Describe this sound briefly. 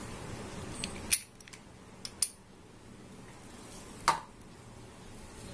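A few sharp clicks and taps of kitchen utensils being handled.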